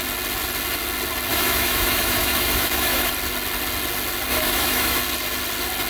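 Steady background hum and hiss with no speech, with a couple of faint clicks.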